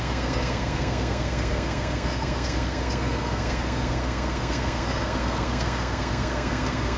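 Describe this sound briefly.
Steady low engine and road rumble from inside a slowly moving car, with a few faint scattered ticks.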